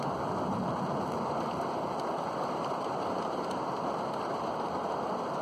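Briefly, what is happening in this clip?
Steady heavy rain, a dense even hiss.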